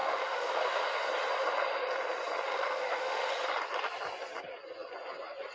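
Hurricane storm wind and driving rain in a steady, loud rushing noise, easing slightly about three and a half to four and a half seconds in.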